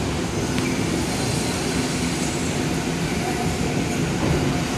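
Randen Mobo 21 series tram pulling slowly into a terminal platform: a steady low running rumble with a faint hum.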